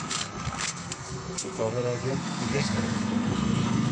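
Cloth being handled and unfolded, with short rustles early on and a brief man's voice. From under a second before the end, a steady low engine drone grows louder.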